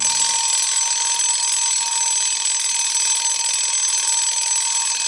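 An alarm bell starts ringing abruptly just after the start and keeps ringing steadily and loudly.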